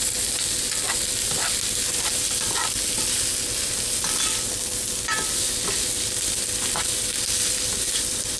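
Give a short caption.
Shrimp and asparagus sizzling in a frying pan as they are stir-fried, the utensil clicking and scraping against the pan now and then.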